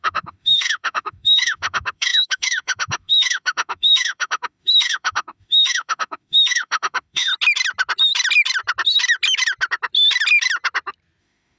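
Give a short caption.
Grey francolin calling.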